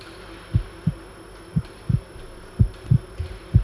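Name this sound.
heartbeat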